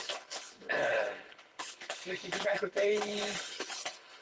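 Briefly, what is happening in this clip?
A steel spoon clinks and scrapes in a steel bowl as someone eats rice and buff soup.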